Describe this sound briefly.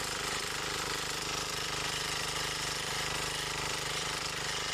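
Bolat Atom 7 HP single-cylinder diesel rotary tiller running steadily under load, its engine knocking as the tines churn through never-ploughed ground.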